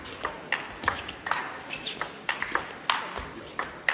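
A table tennis rally: the ball clicks sharply off the bats and the table, about three clicks a second at an uneven rhythm.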